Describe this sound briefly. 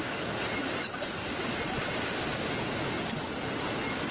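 Steady din of a car assembly line's machinery, a dense hiss with a few faint clicks.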